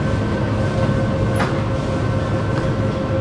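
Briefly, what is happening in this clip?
Vehicle running steadily: a low rumble with a constant hum and a couple of faint clicks.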